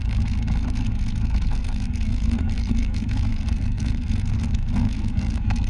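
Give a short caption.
Side-by-side UTV's engine running steadily as it drives along a rough, muddy trail, with frequent clicks and rattles throughout.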